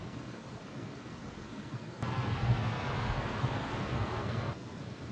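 Steady rush of river water tumbling over rocks in a gorge. It jumps abruptly louder about two seconds in and drops back near five seconds.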